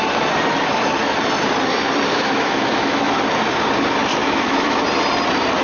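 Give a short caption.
City street traffic noise: a steady wash of passing buses and cars.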